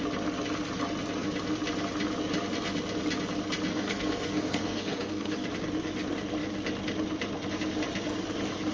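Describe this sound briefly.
Fensa turbine washing machine running a wash: a steady motor hum with the turbine churning the soapy water in the tub.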